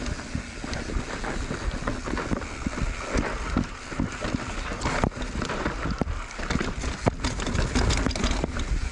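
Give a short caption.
Wind buffeting the microphone of a fast downhill mountain bike ride, with frequent clicks and knocks of the bike rattling over rough trail.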